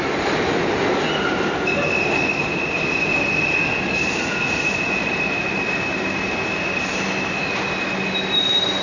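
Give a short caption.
A stainless-steel New York City subway train pulling into a station.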